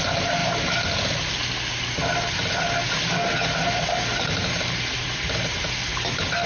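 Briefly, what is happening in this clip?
Chopped garlic sizzling in oil in a stone-coated frying pan, stirred with a wooden spoon that scrapes and taps against the pan with small clicks.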